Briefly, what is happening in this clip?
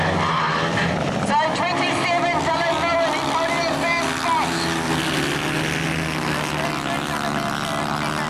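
Several speedway solo motorcycles' single-cylinder engines racing, their pitch rising and falling over and over as the riders open and close the throttle around the track.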